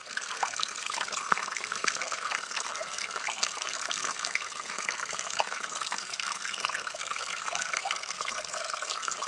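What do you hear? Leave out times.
Shallow creek water trickling over rocks.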